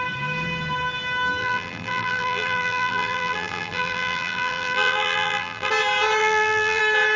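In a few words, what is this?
car horn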